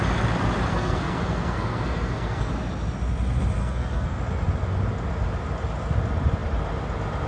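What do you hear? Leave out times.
Diesel engines of heavy truck tractor units rumbling as they pull slowly past in a line, with air horns sounded several times.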